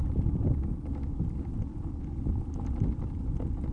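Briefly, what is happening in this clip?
Low wind rumble buffeting the microphone while riding a bicycle.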